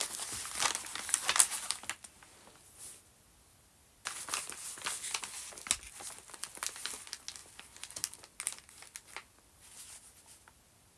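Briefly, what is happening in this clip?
Paper envelopes and a cardboard mailer being handled and cut open with scissors.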